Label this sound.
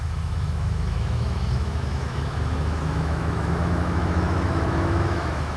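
bird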